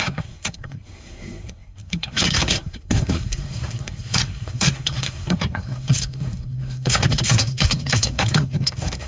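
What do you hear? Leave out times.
Irregular metallic clinks, clicks and rattles as hand tools and gloved fingers work on the clutch pedal's metal pivot pin, spring clip and bracket under a car's dashboard.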